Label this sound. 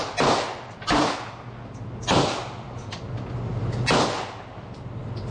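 gunshot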